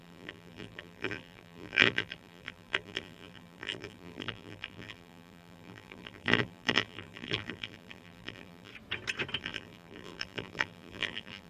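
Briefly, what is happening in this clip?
Crab claws and legs clicking and scraping on the wire mesh of a crab trap, heard underwater: irregular sharp clicks and brief rattles.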